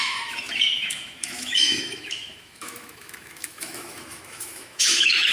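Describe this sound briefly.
Budgerigar nestling calling.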